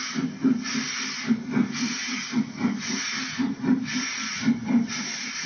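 Somerset & Dorset Joint Railway 7F 2-8-0 steam locomotive moving slowly with steam hissing from its cylinders in rhythmic pulses about once a second, over a steady low rumble.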